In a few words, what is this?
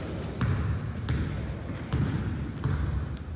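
basketball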